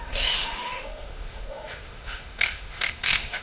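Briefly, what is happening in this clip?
Monk parakeets squawking and chattering.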